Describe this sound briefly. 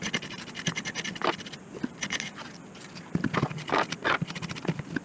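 Toothbrush bristles scrubbing a washing-machine control circuit board in quick, irregular back-and-forth strokes, cleaning the board.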